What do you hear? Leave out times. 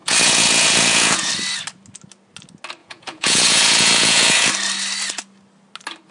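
Hitachi WR18DBDL 18 V brushless 1/2-inch cordless impact wrench, set to its highest power mode, hammering six wheel nuts loose one after another.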